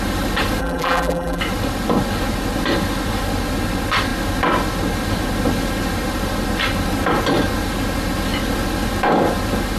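Wooden rolling pin knocking and clacking against a wooden board while dough is rolled out by hand: about ten irregular knocks, the loudest near the end as the pin is set down.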